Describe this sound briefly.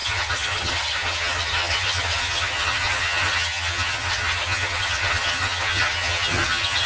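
Coconut milk frying in a pan on an electric coil burner, a steady crackling sizzle as it cooks down to be browned into a topping.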